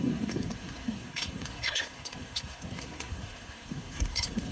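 Steel camshaft being slid by hand into the cam bearings of a bare LS V8 block: scattered light metal clicks and clinks, with the loudest knock about four and a half seconds in.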